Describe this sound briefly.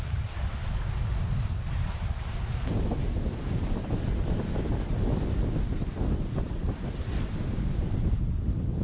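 Wind buffeting the microphone over the rush of water along the hulls of an F-27 trimaran sailing at about eight knots; a loud, steady rumble with no engine running.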